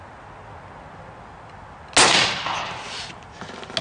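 Umarex Gauntlet .30 precharged pneumatic air rifle firing a single shot about two seconds in: one sharp crack that dies away over about a second as the pellet shatters a stick of chalk. A few faint clicks follow near the end as the bolt is worked.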